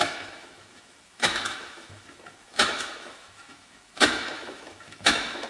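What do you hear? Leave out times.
Swamp Rat Rodent Solution fixed-blade knife chopping through 1/4-inch sisal rope onto a wooden board.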